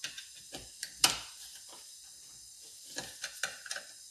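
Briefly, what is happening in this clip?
Irregular clicks and knocks from the plastic clutch cover and chain-brake parts of a Husqvarna 455 chainsaw being handled, turned and set down on the workbench.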